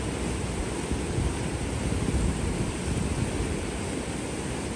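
Wind buffeting the microphone: a steady rushing noise with rumbling low gusts, strongest around the middle.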